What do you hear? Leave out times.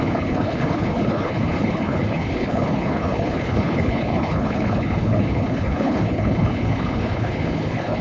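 Engine-driven wood chipper running steadily.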